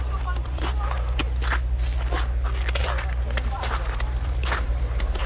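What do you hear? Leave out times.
Footsteps crunching on fresh snow at a walking pace: a run of short, sharp crunches over a steady low rumble.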